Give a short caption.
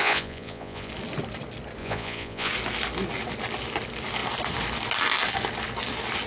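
Packaging around a bundle of small perfume bottles being crinkled and torn open by hand: irregular rustling in spells, with quieter stretches between.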